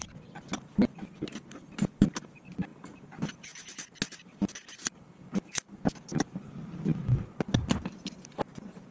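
Metal hand tools and a slide hammer clinking and knocking against a motorcycle brake caliper while it is worked to free its stuck pistons: a string of irregular, sharp metallic clicks and knocks.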